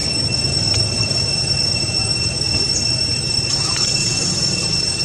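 Insects droning steadily at one high pitch, over a low background rumble, with a few faint clicks.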